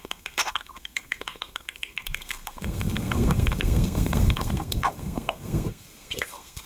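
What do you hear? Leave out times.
Fingernails tapping and clicking rapidly on a plastic sunscreen stick close to the microphone.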